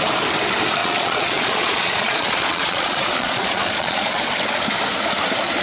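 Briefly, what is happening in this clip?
Small rocky forest creek running over stones, water trickling and splashing down a little cascade in a steady rush.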